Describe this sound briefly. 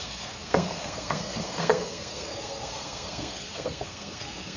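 Kitchen tap running into a stainless-steel sink as a plastic food container is rinsed and scrubbed with a sponge, with a few short knocks of the plastic against the sink.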